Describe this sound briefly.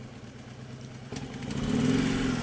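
Harley-Davidson V-twin motorcycle engine running at road speed, picked up by a lavalier mic inside the rider's helmet.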